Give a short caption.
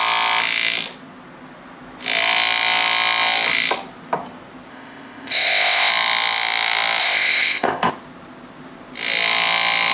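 A steel hand burin cutting into a gold signet ring, bright-cutting the engraved letters.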